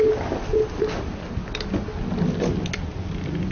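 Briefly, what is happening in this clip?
A caulking gun being squeezed to lay a bead of construction adhesive: irregular clicks from the trigger and plunger rod, some with a short squeak.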